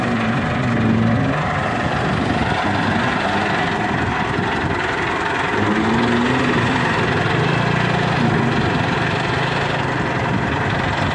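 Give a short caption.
Massey Ferguson 375 tractor's diesel engine running steadily under load as it pulls a loaded sugarcane trolley over sand, its pitch rising and falling a couple of times.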